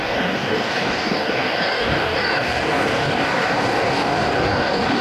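Coal train rolling along the track: a steady rumble of the freight cars on the rails, with a faint thin high-pitched whine that drifts slowly lower.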